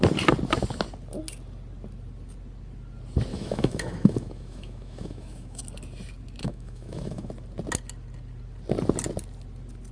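Handling noise in several short bursts: a plastic toy container clicking and rattling as it is handled, and clothing brushing against the phone's microphone.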